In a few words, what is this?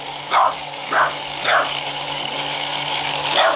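string trimmer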